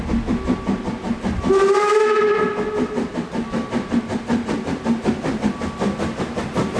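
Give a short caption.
Harz narrow-gauge 2-10-2 tank steam locomotive 99 7241-5 starting a train: its exhaust chuffs in a steady rhythm.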